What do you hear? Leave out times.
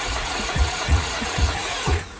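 Nissan VQ25DE 2.5-litre V6 being cranked over by its starter for a compression test of cylinder five.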